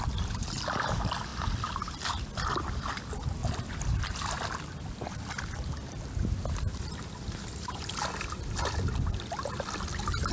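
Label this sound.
water splashing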